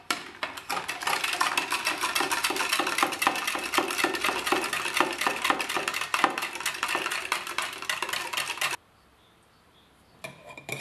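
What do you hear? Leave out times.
A spoon stirring briskly in a tall drinking glass, clinking rapidly against the glass as salt and sugar are stirred into the liquid.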